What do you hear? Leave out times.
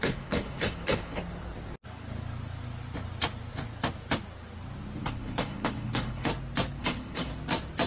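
Hammer driving nails into a bamboo frame.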